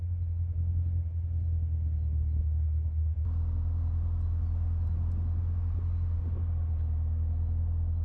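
Car engine running at low revs, a steady low drone that changes abruptly about three and a half seconds in.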